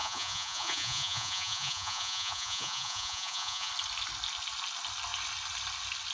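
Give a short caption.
Whole round scad (galunggong) frying in hot oil in a pan: a steady sizzle with an occasional sharp pop.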